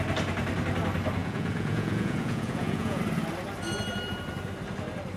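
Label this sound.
engine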